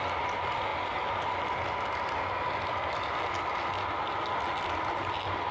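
H0-scale model passenger coaches rolling along the track: a faint steady hum with light, irregular clicks of the wheels running over the rail joints.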